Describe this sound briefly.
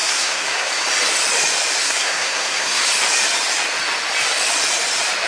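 Fine-toothed handsaw cutting across a wooden cylinder.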